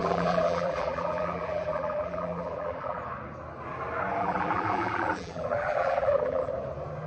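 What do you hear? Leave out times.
Ford Raptor pickup drifting: its engine revs rise and fall over and over while the tyres squeal and skid on the asphalt.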